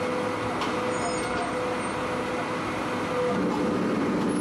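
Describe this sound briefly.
Fire truck's diesel engine running steadily at high idle, as it does to drive the hydraulics of the raised aerial ladder platform.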